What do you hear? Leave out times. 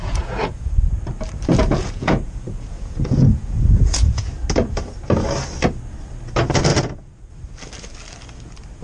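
Sailboat companionway boards being handled: a series of irregular knocks, clatters and scrapes of wood and plastic.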